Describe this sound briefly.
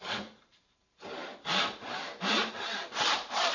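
Hand backsaw cutting through a wooden board.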